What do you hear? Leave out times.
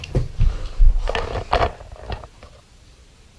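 Scattered light clicks and knocks of plastic toys being handled.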